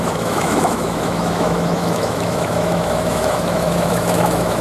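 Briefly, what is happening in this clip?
Seawater washing and swirling over shallow shoreline rocks, a steady rushing sound.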